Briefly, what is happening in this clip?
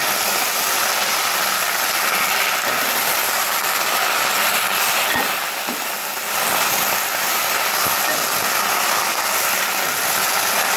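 Freshly washed fresh mint leaves sizzling in hot oil in a metal pan with fried spices, stirred with a spatula; a loud, steady frying hiss with crackle.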